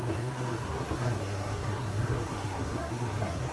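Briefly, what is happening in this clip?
Arçelik 3886KT heat-pump tumble dryer running a Cottons Eco cycle: a steady low hum from its inverter motor and heat pump with the drum turning, and a few faint ticks.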